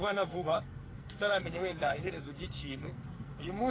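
A man's voice in a car's cabin, coming in three stretches with short gaps, over a steady low hum from the car's engine and road noise.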